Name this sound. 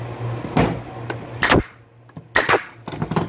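knocks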